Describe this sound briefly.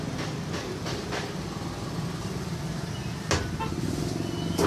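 A few sharp metallic clicks and knocks from the tool and hands working a motorcycle tyre bead on a tyre-changer machine.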